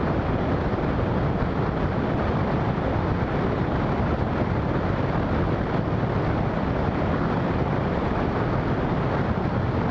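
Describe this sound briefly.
Steady rush of wind and tyre noise from a vehicle cruising at highway speed.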